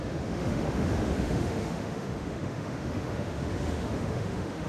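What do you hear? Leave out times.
Mediterranean surf washing onto a beach.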